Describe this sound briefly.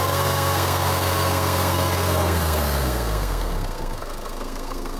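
Renault 1.9 dCi four-cylinder turbodiesel running on a test run after its cracked intercooler pipe was repaired.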